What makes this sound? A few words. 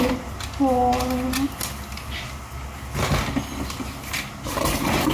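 clothes hangers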